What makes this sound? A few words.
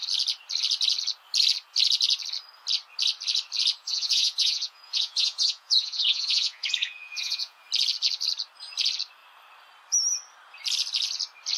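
bird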